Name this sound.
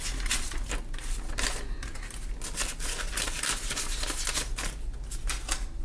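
paper money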